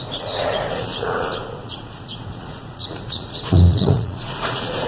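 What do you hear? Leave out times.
Small bird chirping over and over in the background, a string of short high chirps.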